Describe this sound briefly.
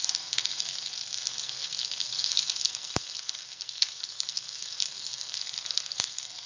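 Marinated chicken pieces frying in oil in a non-stick kadai: a steady, crackling sizzle.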